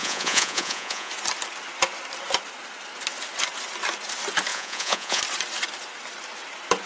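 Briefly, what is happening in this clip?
Product packaging being opened and handled by hand.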